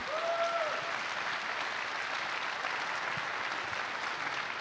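Large audience applauding, a dense steady clapping that swells slightly in the first second.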